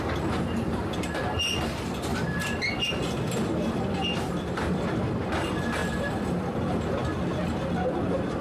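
Taipingshan forest railway's small Bong Bong tourist train running along its track, heard from inside an open carriage: a steady low engine drone with clicks from the rails. Brief high wheel squeals come several times as the train takes a curve.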